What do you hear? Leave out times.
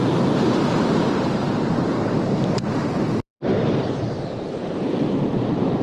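Ocean surf breaking and washing up a sandy beach, swelling and easing, with wind buffeting the microphone.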